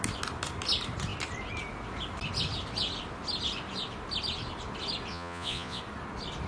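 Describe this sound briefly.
House sparrows chirping.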